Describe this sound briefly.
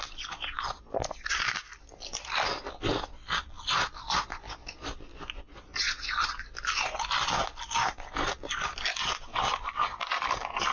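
Ice being bitten and chewed close to the microphone.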